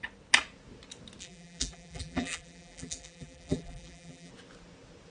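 Lego plastic bricks being handled and pressed together: scattered faint clicks and taps, the sharpest about half a second in.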